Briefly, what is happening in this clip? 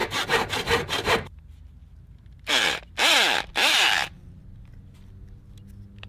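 Hand saw cutting through an old wooden beam in rhythmic back-and-forth strokes.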